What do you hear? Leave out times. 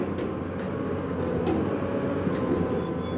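Hyundai crawler excavator running steadily as it works its boom, with a few sharp knocks.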